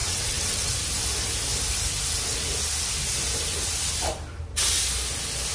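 Gravity-feed spray gun with a 1.7 mm nozzle hissing steadily as it sprays a wet coat of polyurethane primer on a car panel. The hiss stops for about half a second, two-thirds of the way through, as the trigger is let go, then comes back sharply.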